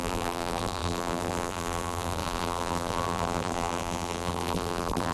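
Road traffic: cars driving slowly past close by, their engines running over a steady low rumble, growing a little louder as one passes near the end.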